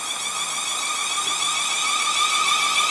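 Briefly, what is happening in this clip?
Class 450 Siemens Desiro electric multiple unit pulling away, its traction inverters and motors giving a steady whine of several tones with a fine pulsing texture, growing louder as the train passes.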